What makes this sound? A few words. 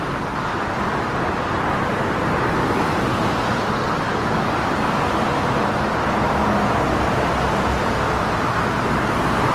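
engine noise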